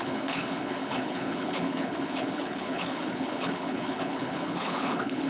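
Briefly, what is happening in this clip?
HP Photosmart Premium inkjet printer printing a page.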